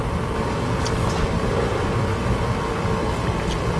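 Steady low background rumble, with a few faint ticks.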